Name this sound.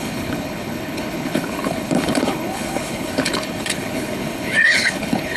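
baby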